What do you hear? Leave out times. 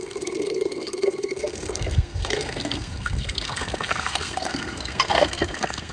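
Spring water running from a pipe spout into a metal kettle, filling it with a steady tone.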